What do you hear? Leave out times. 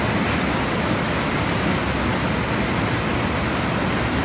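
River rapids rushing steadily: a continuous, even noise of whitewater pouring over rocks, with faint voices in the background.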